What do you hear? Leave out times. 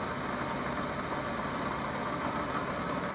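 Metal lathe running while a carbide insert turns a small metal part, a steady machine whine and cutting noise. It stops abruptly, a single click sounds in the quiet gap.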